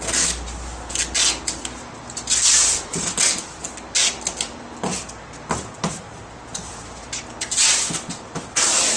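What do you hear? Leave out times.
Packing tape pulled off the roll in a series of short rips and one longer pull, and stretched over the seams of a large corrugated cardboard box. A few knocks on the cardboard come in between.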